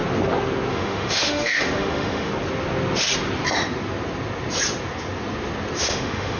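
A woman crying, sniffling sharply through her nose about seven times at irregular gaps of a second or so.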